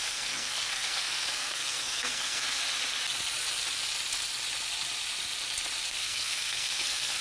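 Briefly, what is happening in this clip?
Pieces of snapping turtle meat sizzling steadily as they brown in oil in a skillet, with occasional light clicks of metal tongs turning them.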